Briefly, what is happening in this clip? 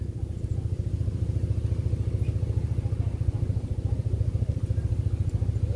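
A steady, low engine-like hum that does not change, with faint voices now and then.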